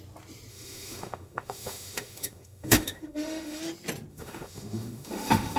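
Logging truck's cab door being opened: scattered clicks and handling knocks, then a sharp latch clunk about three seconds in with a short squeak after it, and another heavy knock near the end as the door swings open.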